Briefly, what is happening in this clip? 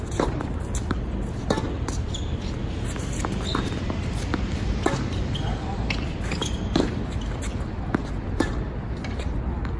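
Tennis ball struck by rackets and bouncing on a hard court.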